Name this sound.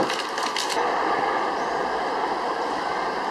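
crowd ambience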